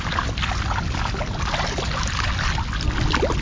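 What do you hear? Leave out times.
Shallow water over tidal mud sloshing and splashing as someone wades through it, with many small splashes and drips.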